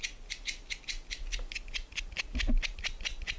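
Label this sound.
hobby knife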